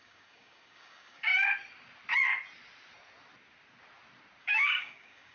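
Pet green parrot squawking: three short, loud, harsh calls, the first two close together and the third about two seconds later.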